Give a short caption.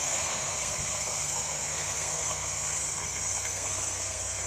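Diesel locomotive hauling a passenger train.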